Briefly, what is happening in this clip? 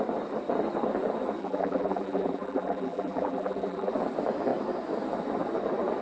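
Fireworks barrage: a dense, unbroken rumble of many overlapping aerial shell bursts, with no single bang standing out.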